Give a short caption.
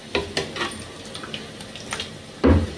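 Steel ladle serving dal into a bowl: a few light clinks.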